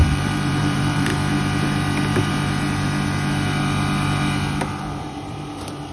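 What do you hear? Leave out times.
Carrier R22 outdoor condensing unit running in cooling.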